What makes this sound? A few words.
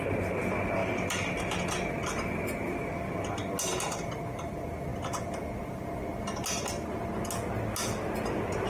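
bicycle tools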